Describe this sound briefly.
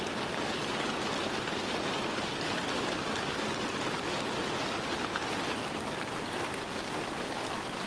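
A mass release of racing pigeons from a transporter truck's crates: the wings of the whole flock flap together in a loud, dense rushing clatter like heavy rain.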